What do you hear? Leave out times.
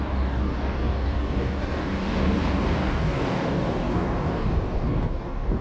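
Heavy diesel logging trucks passing one after another on a road among other traffic, their engines and tyres going by in a steady run of pass-bys.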